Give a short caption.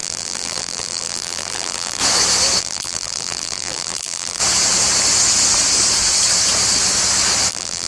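Cicadas chirring in a steady, high-pitched chorus.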